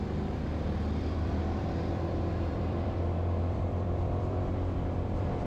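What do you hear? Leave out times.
A vehicle driving on the road: steady engine hum and road noise.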